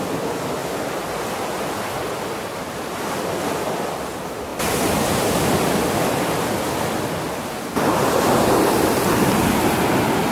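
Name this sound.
ocean waves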